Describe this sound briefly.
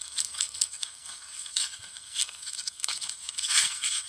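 Handling noise of a folding knife being worked into a black nylon sheath: irregular rustling and scraping of the fabric, with small clicks of the metal knife against it.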